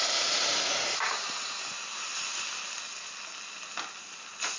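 White wine sizzling on toasted Carnaroli rice in a hot stainless steel pot, the sizzle loudest at first and fading steadily as the wine boils off. A wooden utensil stirs the rice and knocks lightly against the pot a few times.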